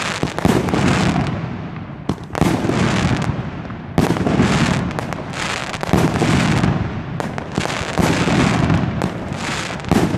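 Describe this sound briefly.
El Gato Sonora 25-shot salute battery firing shot after shot.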